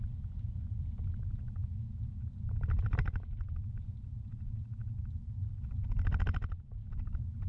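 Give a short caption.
Car driving along a paved street, heard from inside the cabin: a steady low rumble of engine and road noise.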